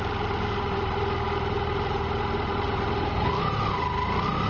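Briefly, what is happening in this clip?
Wind rushing over the microphone of a BMW F800GS motorcycle at road speed, with the bike's parallel-twin engine running underneath.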